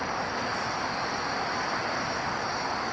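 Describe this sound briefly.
A few clicks and a low rumble of handling noise.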